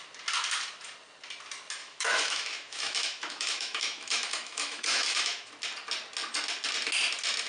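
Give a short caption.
Hard plastic parts of a transforming Megazord toy robot being handled and reconfigured: a run of small clicks and rattles, with a few sharper snaps spread through.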